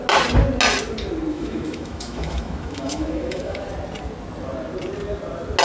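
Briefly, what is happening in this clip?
Metal spoon clinking and scraping against a plate as fried onions, cashews and raisins are pushed off onto rice in a pan.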